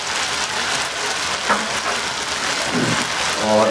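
Chilli-soy sauce sizzling steadily in a hot wok, with an even hiss and a single light click partway through.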